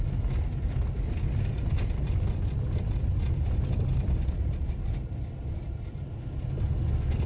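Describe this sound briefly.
Steady low rumble of a moving vehicle's engine and tyres, heard from inside as it drives a rough, poorly surfaced village road.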